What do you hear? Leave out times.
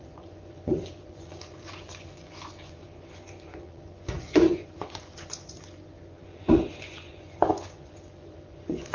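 Mustard-coated raw chicken pieces being laid by hand into an oiled enamel roasting pan.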